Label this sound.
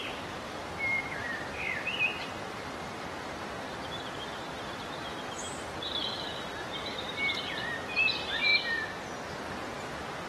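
birds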